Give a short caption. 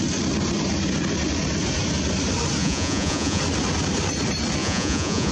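Loaded coal train rolling past, its hopper cars' steel wheels on the rails making a steady, loud rumble.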